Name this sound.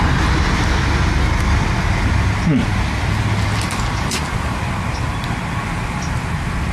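fire crackling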